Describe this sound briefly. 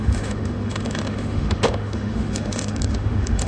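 Plastic shrink wrap on a DVD case crinkling and tearing as it is unwrapped by hand.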